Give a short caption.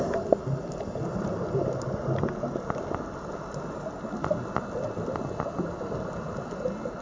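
Underwater camera audio.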